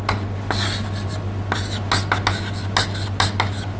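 Chalk writing on a chalkboard: a run of short, irregular taps and scratches as letters are written.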